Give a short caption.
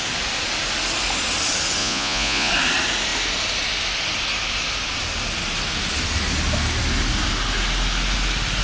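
Steady hiss of rain with tyres swishing past on a wet road.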